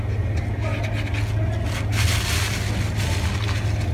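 A plastic bag rustles and crinkles for about a second, some two seconds in, as powder is poured from it into a clay pot, over a steady low hum.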